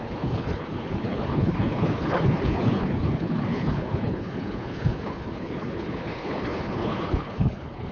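Wind buffeting the microphone over surf washing and breaking against breakwater rocks, a steady rushing noise with gusty low rumbles.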